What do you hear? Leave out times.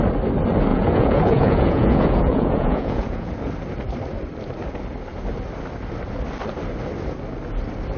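Wind noise on the microphone on the open deck of a ferry underway, over the low, steady noise of the moving boat.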